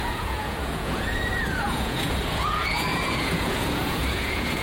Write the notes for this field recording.
christmas market, violent fairground rides